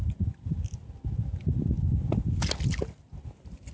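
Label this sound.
microphone noise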